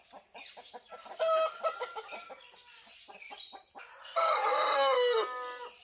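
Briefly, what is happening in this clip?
Chickens clucking in short repeated calls.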